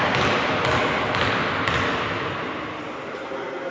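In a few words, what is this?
basketball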